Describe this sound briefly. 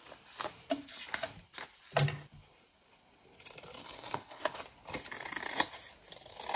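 Pencil scratching as it traces a shape on thin brown packaging paper.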